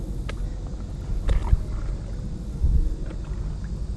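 Creek water sloshing and splashing around a person wading, over a steady low rumble, with a few sharper splashes about one and a half and three seconds in.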